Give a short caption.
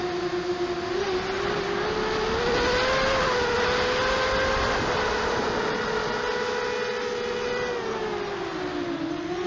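Mini hexacopter's six electric motors and propellers whining in flight.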